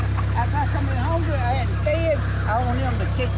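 A flock of chickens calling: short rising-and-falling calls, several overlapping, a few each second, with a louder call near the end, over a steady low hum.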